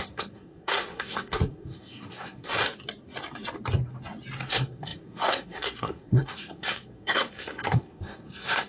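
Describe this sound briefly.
Typing on a computer keyboard.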